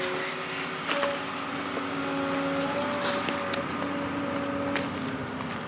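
Volvo 210 excavator's diesel engine running steadily, with a few sharp cracks of twigs and brush snapping.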